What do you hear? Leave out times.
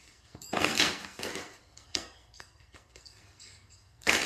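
Tarot cards being shuffled and handled, in three brief rustling bursts.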